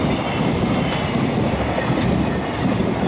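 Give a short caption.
A long high-speed container freight train passes close by, its wheels clattering steadily over the rail joints.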